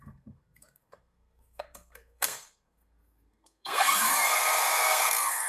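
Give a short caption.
MT Masaki MT-6800 cordless circular saw run briefly with no load: clicks and knocks as the saw is handled.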